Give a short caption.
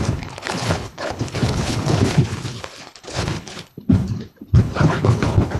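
Plastic courier mailer bag crinkling and rustling as a cardboard shoebox is pulled out of it.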